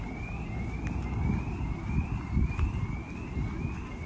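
A bird repeating a short rising whistle about twice a second, over a low rumbling background noise.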